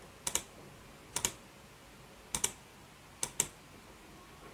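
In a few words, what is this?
computer mouse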